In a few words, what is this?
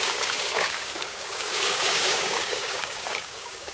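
waves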